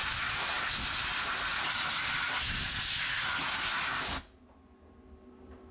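Compressed-air blow gun giving a loud, steady hiss as it blasts aluminium chips off machined parts in a mill's fixture. The air cuts off suddenly about four seconds in.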